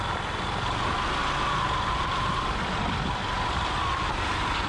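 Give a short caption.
Yamaha motorcycle running at low speed over a rough dirt road, a steady engine and road rumble.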